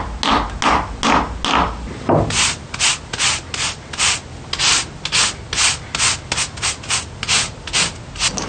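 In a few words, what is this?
hammer and chain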